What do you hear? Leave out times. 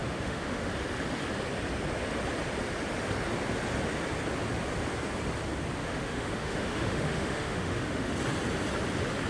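Sea surf washing and churning against the rock ledge, a steady rushing noise.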